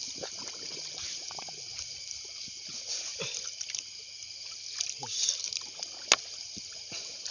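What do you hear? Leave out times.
Hands splashing and trickling in shallow, weedy lake water while picking golden apple snails, in scattered bursts with brief clicks. A steady high-pitched chorus of night insects runs underneath.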